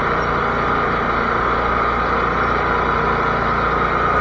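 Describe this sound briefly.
Cub Cadet lawn tractor's engine running at a steady speed, an even hum with no change in pitch.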